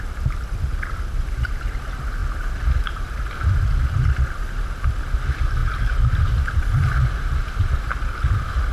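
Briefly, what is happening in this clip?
Water lapping and splashing lightly around an inflatable sea canoe gliding through a sea cave, over a steady low rumble, with scattered small clicks and drips.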